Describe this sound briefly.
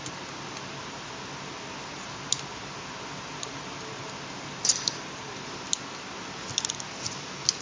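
Scattered light clicks and ticks of small repair tools and fingers handling the opened iPhone 5's internal parts, over a steady low background hum.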